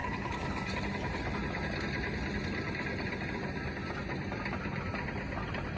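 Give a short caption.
Diesel engine of a tracked bulldozer running steadily as it works.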